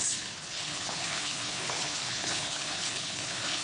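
Diced onion, carrot, celery, pepper and potato sizzling steadily in butter as fresh corn kernels are tipped into the pot at the start, followed by a few light clicks of a wooden spoon stirring.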